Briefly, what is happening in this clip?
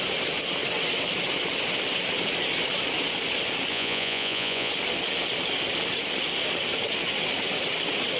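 Heavy rain falling steadily onto wet pavement and puddles, a loud, even hiss with no let-up.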